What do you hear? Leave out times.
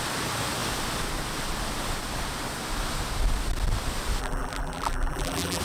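Waterfall rushing steadily, loud throughout.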